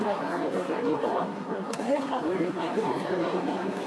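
Indistinct chatter of several overlapping voices in a large hall, with one sharp click about two seconds in.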